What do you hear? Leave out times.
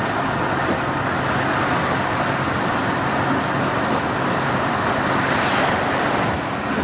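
Orion V CNG transit bus under way at a steady speed: its natural-gas engine running steadily under load, mixed with continuous road and tyre noise.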